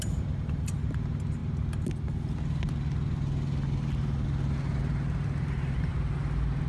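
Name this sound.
ladder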